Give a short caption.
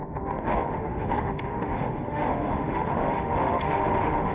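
Wind buffeting an outdoor camera microphone, a steady rumbling hiss.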